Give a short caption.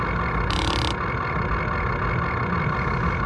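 Huina 1592 RC excavator running, its electric gear motors giving a steady whine as the boom lowers and the bucket curls.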